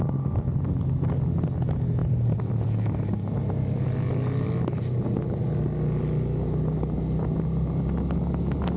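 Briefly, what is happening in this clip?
Engines running steadily, with the pitch rising a couple of times as they rev up and accelerate away.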